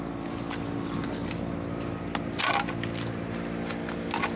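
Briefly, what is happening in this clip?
A small engine running steadily at low speed, with scattered sharp clicks and knocks over it.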